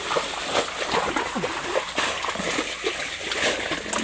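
Shallow muddy water splashing and sloshing in short, irregular bursts.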